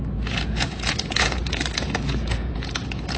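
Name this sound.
plastic bag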